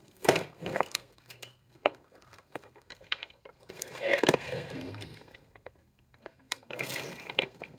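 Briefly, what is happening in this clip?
Toy dinosaur figures knocking and clattering on a hard floor, with a string of sharp knocks, mixed with a voice making growling dinosaur noises.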